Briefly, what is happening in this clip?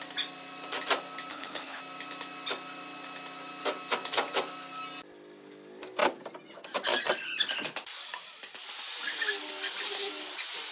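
A run of sharp clicks and a few knocks as a wooden wardrobe door is fitted on its hinges.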